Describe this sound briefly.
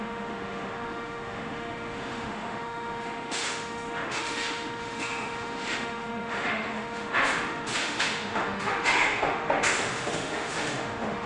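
Metalwork on a steel stair railing.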